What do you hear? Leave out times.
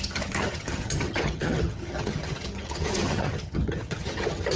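Rustling and crinkling of foam and paper packing around a potted plant being pulled from a cardboard box, in a string of soft, irregular scrapes.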